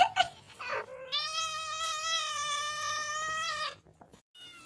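A domestic cat giving one long, drawn-out meow of steady pitch lasting about two and a half seconds, after a few short noises.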